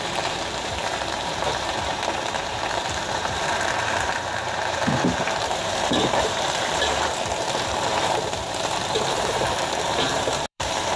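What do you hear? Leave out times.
Leafy greens sizzling loudly in a hot wok as they are stir-fried, a steady hiss with occasional clicks and scrapes of a metal spatula against the wok.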